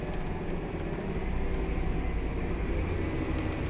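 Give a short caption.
Scania K280 city bus heard from inside the cabin, near its rear-mounted engine: engine and road noise as the bus slows with the engine note falling.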